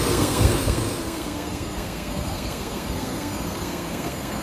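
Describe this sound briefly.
Waterfall rushing, a steady even roar of falling water.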